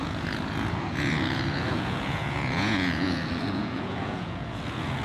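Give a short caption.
Several motocross bikes racing on the track, their engines revving up and down in overlapping waves as riders accelerate, shift and pass.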